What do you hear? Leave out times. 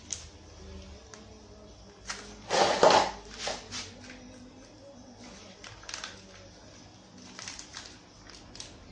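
Small steel engine bearing shells clicking and clinking as they are handled and laid down on a tiled floor. There are scattered light clicks.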